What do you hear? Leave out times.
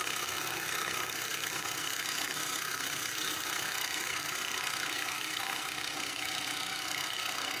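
Drill press running with a Forstner bit boring flat-bottomed holes into wood: a steady motor hum with the rasp of the cutting bit.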